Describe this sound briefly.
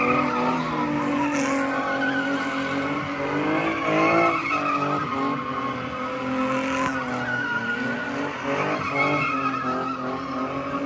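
Car engine held at high revs with tyres squealing in a wavering screech; the engine note dips and climbs again several times.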